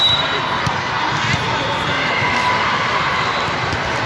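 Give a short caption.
Volleyball hall ambience: many voices chatting and calling across the hall, with scattered thuds of volleyballs being hit and bouncing on the courts.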